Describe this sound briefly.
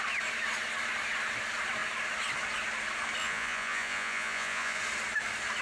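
A large flock of young broiler chickens calling all at once: many short, high calls overlapping into a continuous chatter.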